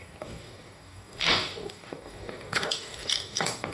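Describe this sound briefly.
Hand wrenches and a metal clutch master cylinder pushrod clinking on a concrete floor as the pushrod's locknut is adjusted.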